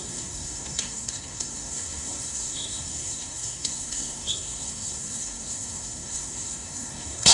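Egg bhurji sizzling on a large iron tawa as a steel spatula scrapes and taps the griddle now and then. Near the end comes a loud, rapid clatter of the spatula striking the tawa, about eight strikes a second for about a second.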